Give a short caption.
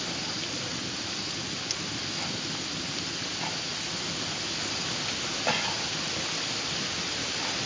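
Steady outdoor hiss with a faint high whine, and a few light clicks as garlic and chilli pieces are peeled and dropped into a stone mortar.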